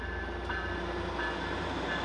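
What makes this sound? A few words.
train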